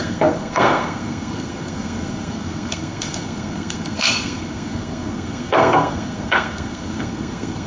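Sharp clicks and knocks of clear plastic chamber cylinders, caps and bottom plateaus being handled, pulled apart and set down on a tabletop. There are three in the first second, one about four seconds in, and three more around six seconds.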